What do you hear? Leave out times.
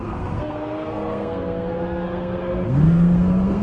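Porsche 718 Cayman GT4 RS's naturally aspirated 4.0-litre flat-six under hard acceleration.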